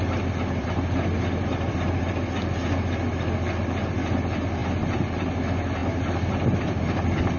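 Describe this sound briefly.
Rice combine harvester's engine and grain unloading auger running steadily with a constant low hum while it unloads paddy into a truck.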